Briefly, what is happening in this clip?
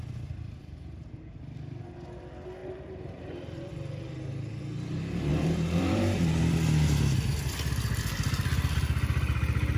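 EGL A17 300 dirt bike's single-cylinder four-stroke 300cc engine. It runs steadily.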